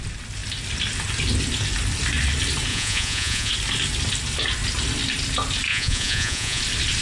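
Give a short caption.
Batter-coated mushroom pieces deep-frying in oil at medium heat in a wok.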